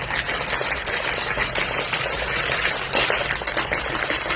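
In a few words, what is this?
cocktail shaker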